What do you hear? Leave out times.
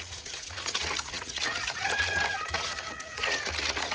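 A rooster crowing.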